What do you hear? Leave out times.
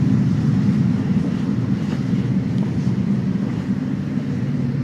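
A steady low mechanical hum that slowly fades.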